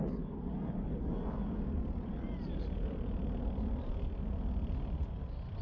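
F-35B Lightning II's Pratt & Whitney F135 turbofan running at high power in afterburner: a loud, steady rumble.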